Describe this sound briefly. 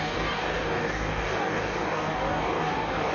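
Cummins ISC 8.3-litre inline-six turbo diesel idling steadily and loudly, heard up close at the open engine compartment.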